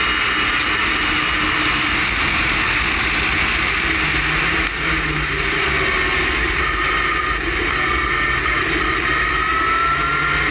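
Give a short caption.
In-car sound of a Westfield sports car at racing speed: the engine running hard at high revs, its pitch climbing slowly.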